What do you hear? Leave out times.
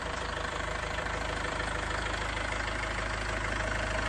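Diesel engine of a Plus Power VTDD-25 forklift idling steadily.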